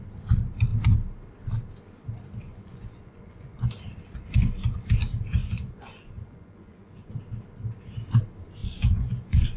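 Computer keyboard typing: irregular keystrokes in short runs with pauses between.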